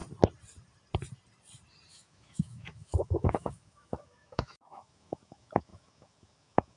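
Handling noise on the recording phone: irregular sharp clicks and taps, with two brief stretches of low rumbling about half a second and about two and a half seconds in.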